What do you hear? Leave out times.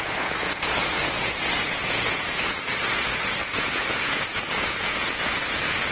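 Heavy typhoon rain falling steadily onto a wet asphalt road, an even hiss.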